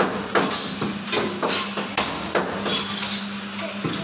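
Steel meat cleaver chopping through rohu fish pieces into a wooden chopping block, with repeated sharp strikes about two a second. A steady low hum runs underneath.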